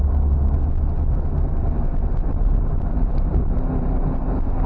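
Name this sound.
car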